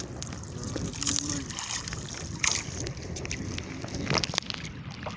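Wind on the microphone and waves washing around a small wooden outrigger boat on choppy sea: a steady rushing noise. A few sharp knocks and clicks from handling on board stand out about two and a half and four seconds in.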